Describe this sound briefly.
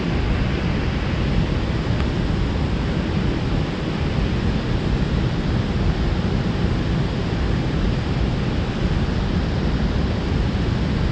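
Wind rushing over a head-mounted GoPro's microphone while riding a bicycle.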